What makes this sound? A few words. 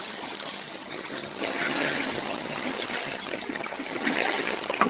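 sea waves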